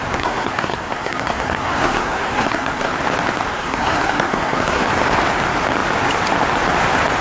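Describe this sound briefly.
Steady rain: an even hiss with many small, sharp taps of drops.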